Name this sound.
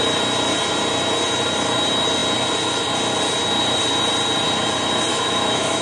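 carpet extractor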